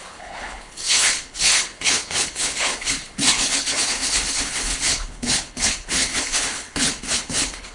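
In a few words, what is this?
wire brush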